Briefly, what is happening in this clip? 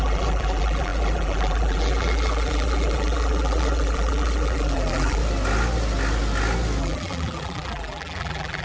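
New Holland TS90 tractor's diesel engine running.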